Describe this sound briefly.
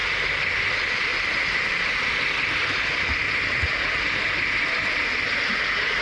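Viessmann 2680 Unimog rail model running along the track, heard close up: a steady running noise with a few faint low ticks.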